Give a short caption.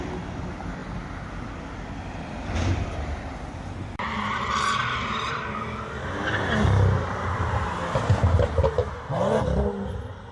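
Sports car engines and exhausts revving and accelerating past, cut together from several short clips.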